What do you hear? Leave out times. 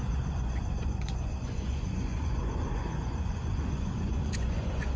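Night-time outdoor ambience: a steady low rumble with faint insect chirring high above it, and a few soft clicks.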